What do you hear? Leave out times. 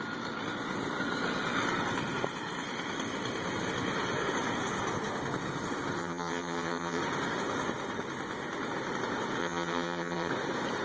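Engines of tree-removal power equipment running steadily.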